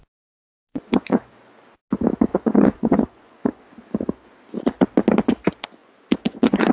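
Microphone crackling in irregular clusters of sharp clicks, coming and going in bursts. The noise changes with how the microphone wire is held, the sign of a bad wire or connection.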